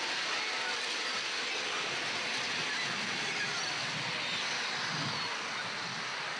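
A large flock of gulls calling at once, a steady dense wash of many overlapping cries.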